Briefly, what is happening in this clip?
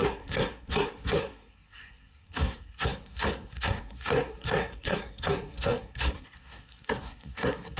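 Kitchen knife chopping vegetables on a wooden cutting board.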